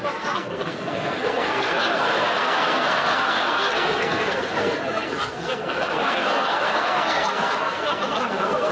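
Studio audience laughing, building over the first two seconds, holding, then easing off a little near the end.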